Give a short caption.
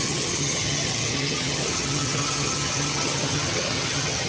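Compressed air hissing steadily through an air-hose chuck into a large truck inner tube as it inflates, over the low running of an air compressor.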